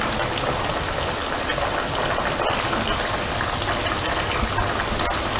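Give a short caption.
Frying pan of potatoes and lardons simmering in its cooking liquid: a steady bubbling with small scattered pops.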